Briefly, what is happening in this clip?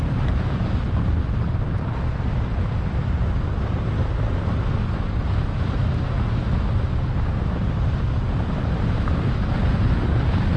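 Wind buffeting the microphone: a steady low rumble that never lets up.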